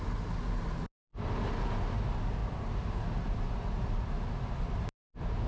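Steady rumbling road noise of a moving vehicle. It cuts out abruptly to silence twice, briefly, about a second in and again near the end.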